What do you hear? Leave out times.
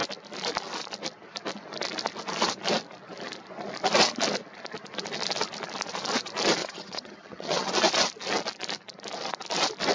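Strong wind buffeting the camera's microphone, a rough rush that swells and drops in uneven gusts, with many sharp crackles.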